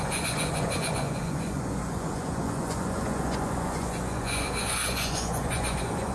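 Live-steam garden-scale model locomotive Yeo exhausting in two spells of rapid chuffs, one at the start and one about four seconds in, over a steady low hum.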